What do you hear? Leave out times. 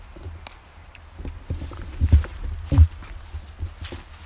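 Handling noise from a phone camera being moved about: rustles and small knocks.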